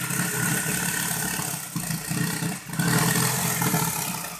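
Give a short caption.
Jigsaw cutting through an MDF sheet, its motor and reciprocating blade running steadily.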